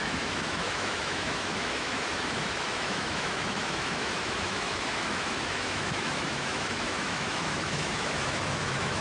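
Steady rushing noise from a small boat moving along a canal: water washing past and wind on the microphone. A faint low hum comes in near the end.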